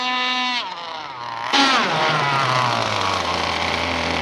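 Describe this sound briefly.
Gas-powered RC race boat's two-stroke engine running at a steady high pitch.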